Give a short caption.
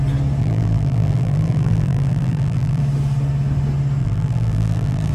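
Motor boat's engine running at a steady speed, heard from inside the boat's cabin as a constant hum over a low rumble.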